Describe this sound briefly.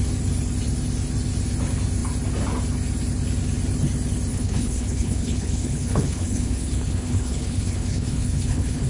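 Steady, even background hiss, with a few faint brief sounds here and there.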